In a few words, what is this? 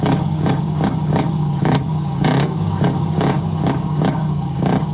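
truck exhaust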